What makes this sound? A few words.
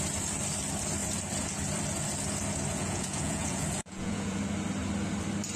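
frying onion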